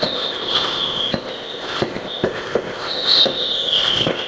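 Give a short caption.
Fireworks display heard from a distance: a steady run of bangs and pops.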